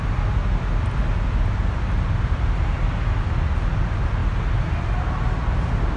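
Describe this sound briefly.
Steady vehicle rumble: low road and engine noise with a hiss above it and no distinct events.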